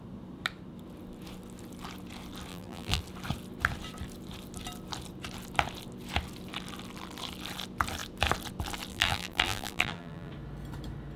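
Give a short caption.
Kitchen handling sounds.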